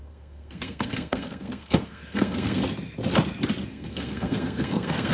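Toy monster trucks clattering against each other as they are handled and shuffled in a pile: a quick irregular run of small plastic and metal clicks and knocks, starting about half a second in.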